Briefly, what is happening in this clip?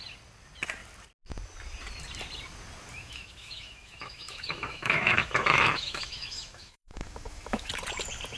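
Outdoor ambience with small birds chirping.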